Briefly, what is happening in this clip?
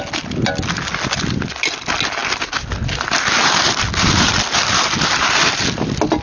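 Thin plastic bag rustling and crinkling in the hands while a small camping cookset is unpacked from it, with a few light clicks as the metal stove parts are handled.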